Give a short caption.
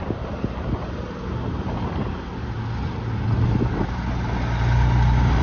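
Interstate traffic: semi-trucks passing one after another, their engine and tyre noise swelling and fading.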